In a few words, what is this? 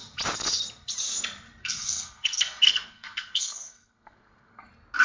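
monkey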